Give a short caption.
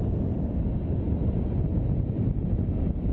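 Motorbike riding along a road: loud, steady wind rush over the camera's microphone mixed with the bike's engine and tyre noise.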